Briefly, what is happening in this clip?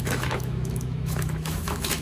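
A paper courier envelope and a clear plastic bag crinkling and rustling as they are handled by hand and the plastic-wrapped package is pulled out.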